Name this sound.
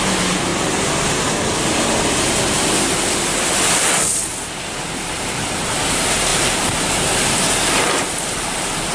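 wind and waves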